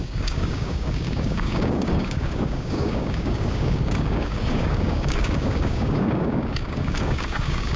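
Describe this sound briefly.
Commencal enduro mountain bike descending a rough trail at speed: tyres clattering over the ground, with the chain and frame rattling in a dense stream of small knocks over a steady low rumble of wind on the microphone.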